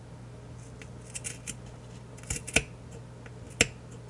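Small scissors snipping cotton fabric, trimming the frayed edge of a tiny pillow: a few soft snips about a second in, then sharper cuts around two and a half seconds and one more near the end.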